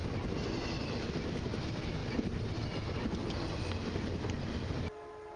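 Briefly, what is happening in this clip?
CSX ES40DC-led intermodal train blowing its multi-chime air horn in two long blasts on approach to a grade crossing.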